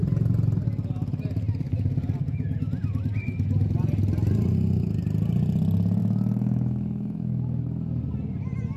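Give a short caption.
Street traffic: a vehicle engine running close by.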